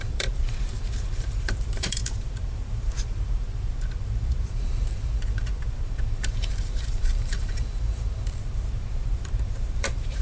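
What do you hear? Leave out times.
Small screwdriver and loose metal parts being handled while a laptop CPU fan is unscrewed.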